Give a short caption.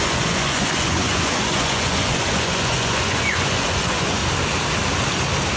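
Creek water rushing over rocks in shallow riffles and small cascades, a steady, even rush.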